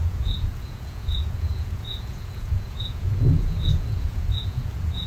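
A cricket chirping regularly, single short high chirps about three every two seconds, over a low, uneven rumble.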